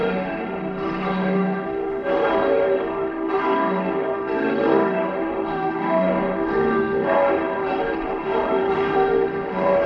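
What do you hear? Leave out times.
Full peal of the Pauluskirche's church bells, all bells swinging at once so their strokes overlap in an irregular, continuous clangour, rung to call to Sunday service.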